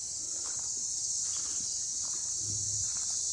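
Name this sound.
footsteps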